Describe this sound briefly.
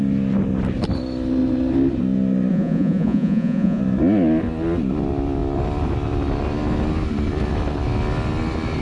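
Honda CRF150R dirt bike's single-cylinder four-stroke engine running under way.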